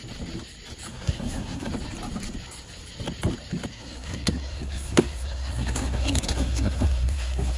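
Bubba fillet knife cutting and scraping through a redfish on a cutting board, with scattered small clicks and taps of the blade and hands on the board. A low steady rumble comes in about halfway through.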